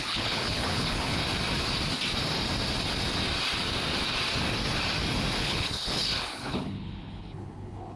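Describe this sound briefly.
Laser cutter's Raytools cutting head cutting 2 mm stainless steel sheet: a loud, steady hiss of the assist-gas jet through the nozzle, with brief surges.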